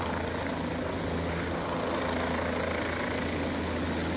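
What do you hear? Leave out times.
A helicopter's rotor and engine running loud and steady close by as it lifts off and climbs away.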